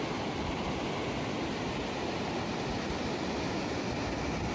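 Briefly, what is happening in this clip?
Steady rushing of a fast-flowing mountain river over rocks, an even hiss-like roar with no change.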